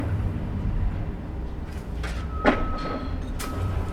neoscenes: dumping a load of stuff